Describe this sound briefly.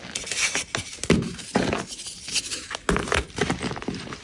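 Hands crushing and squeezing fresh blocks of gym chalk, a continuous run of irregular crunches and crumbling crackles.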